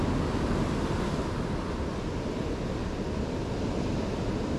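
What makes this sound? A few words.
ocean surf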